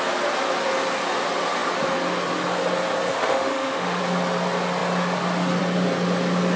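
Steady mechanical hum, with a low tone that grows stronger about three and a half seconds in, and a single light knock about one and a half seconds in.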